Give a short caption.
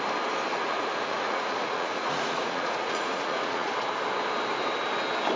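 Caterpillar-type plastic pipe haul-off machine running, giving a steady mechanical noise with occasional sharp clicks.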